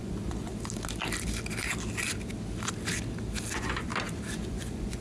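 Gold glitter slime being pulled out of a small plastic container by hand, with a run of short sticky clicks and crackles from about a half to four seconds in.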